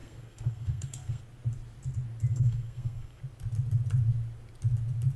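Typing on a computer keyboard: scattered, uneven keystroke clicks as a command is typed in, over a low hum.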